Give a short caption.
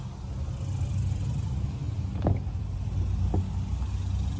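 Chevrolet Silverado ZR2's 6.2-litre V8 idling steadily, a low hum.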